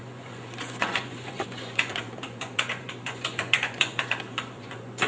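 Keys of a corded desk telephone being pressed, a run of quick, irregular plastic clicks, with a sharper click near the end.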